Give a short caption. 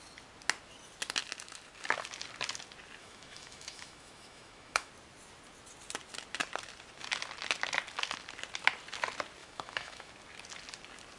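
Baked, cornstarch-coated floral foam being crumbled and crushed by hand: irregular bursts of dry, fine crackling and crunching with a few sharp snaps, and powdery rustling in between.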